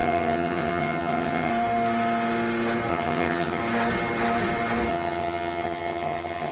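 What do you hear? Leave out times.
Hydraulic forging press's power unit running with a steady multi-tone hum and whine.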